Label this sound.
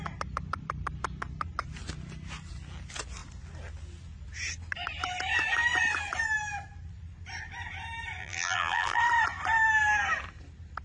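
rooster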